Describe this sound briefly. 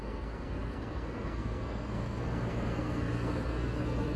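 Intercity coach bus's diesel engine running as the bus rolls in close by.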